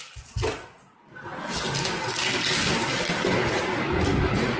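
Clear plastic stretch wrap around a parcel rustling and crinkling as hands rub and pull at it, with a sharp crackle about three and a half seconds in.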